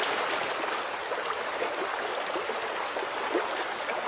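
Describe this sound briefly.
Shallow river running over gravel, a steady low rush of water.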